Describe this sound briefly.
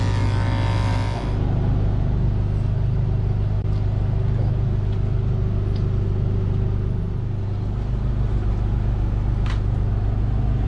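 An engine running at a steady idle, giving a constant low drone.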